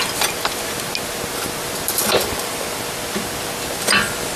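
A few scattered light clicks and taps from a 14 mm open-end wrench on the brake line fitting of a BMW E46 front brake caliper, as the line is being broken free. The loudest clicks come about two seconds in and again near the end.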